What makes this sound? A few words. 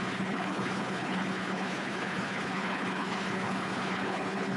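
tractor engine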